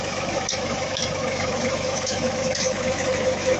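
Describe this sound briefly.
A farm tractor's diesel engine runs at a steady speed, driving the tubewell pump through its rear PTO shaft. It makes a continuous hum with small irregular clicks over it.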